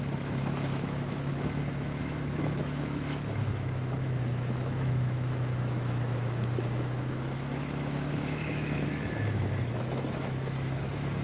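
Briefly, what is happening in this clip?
Quad bike (ATV) engine running steadily on the move, its note dropping and rising a few times with the throttle, under a constant rush of wind on the microphone.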